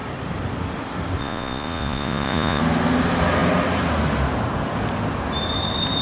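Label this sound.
car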